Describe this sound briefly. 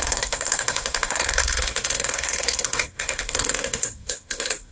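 Clear protective plastic film being peeled off aluminium LED strip housings and their diffusers.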